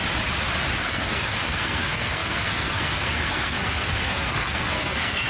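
Steady rushing hiss of outdoor forest ambience, with a brief high chirp and a single click shortly before the end.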